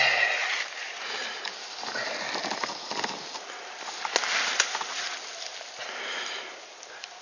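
Rustling of snow-covered spruce branches and brush, with scattered snaps and footsteps, as someone pushes through the undergrowth on foot.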